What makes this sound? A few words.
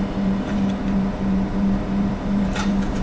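plastic case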